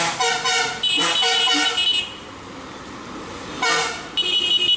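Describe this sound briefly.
A bus horn sounded in a quick series of short toots.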